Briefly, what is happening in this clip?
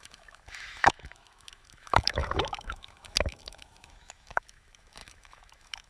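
Sea water sloshing and gurgling around a camera as it dips in and out at the surface, muffled while under. Irregular splashes and sharp clicks run throughout.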